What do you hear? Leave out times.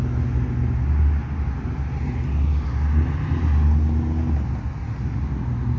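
Several cars driving past one after another, with a low engine rumble throughout.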